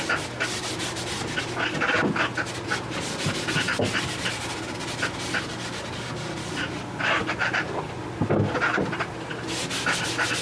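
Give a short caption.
A cloth rag rubbing finish onto wooden boards in irregular swishing strokes, with a few sharp knocks from the panels being handled.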